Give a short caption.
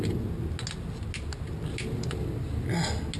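Hands handling vacuum hoses and fittings in a car's engine bay: scattered sharp light clicks over low handling rumble.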